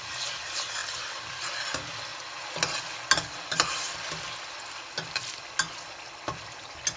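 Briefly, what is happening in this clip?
Chopped onions and whole dried red chillies sizzling in hot oil in a stainless steel pot: the tadka stage of a dal.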